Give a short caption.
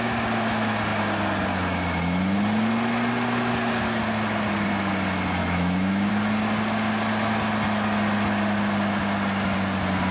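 Soviet 4x4 jeep's engine running under load as it crawls through deep mud.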